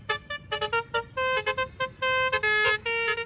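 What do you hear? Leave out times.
Basuri telolet horns on passing tour buses playing a fast tune of short, clipped notes one after another.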